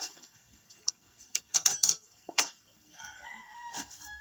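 Sharp clanks and knocks of an aluminium rice pot being handled and emptied. About three seconds in, a rooster crows in the background, one call that rises and falls.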